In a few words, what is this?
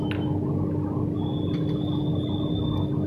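hum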